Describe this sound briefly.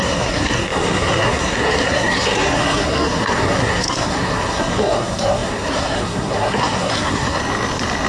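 Steady low outdoor rumble with faint voices in the background.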